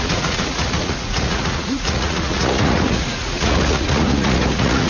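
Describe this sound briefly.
Film soundtrack of guns firing in rapid volleys, with shots hitting metal pipes in an engine room.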